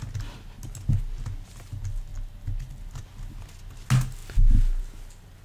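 Typing on a computer keyboard: a run of irregular key clicks, with a harder key strike and a dull thump a little after three and a half seconds in.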